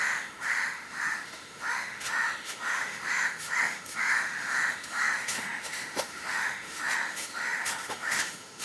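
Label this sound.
crow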